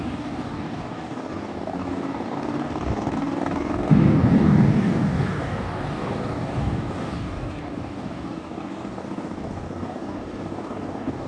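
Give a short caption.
A motor vehicle's engine running at road speed.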